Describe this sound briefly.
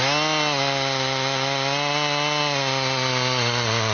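Two-stroke gas chainsaw cutting through a log under load, its pitch wavering.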